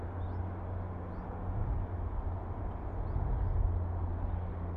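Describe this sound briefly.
Steady low outdoor rumble with a faint hum, and several short, faint high chirps of small birds scattered through it.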